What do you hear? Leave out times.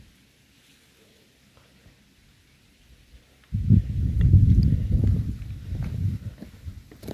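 Footsteps crunching over dry grass, dead leaves and hard soil.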